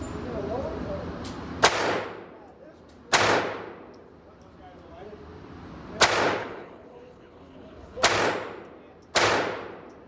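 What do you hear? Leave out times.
Ruger Mark IV .22 LR pistol firing about fifteen single shots at an uneven pace, each one echoing in the indoor range.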